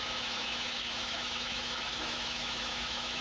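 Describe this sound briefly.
Steady sizzling of hot oil in a pot as onion, tomato and garlic fry, with a faint constant hum underneath.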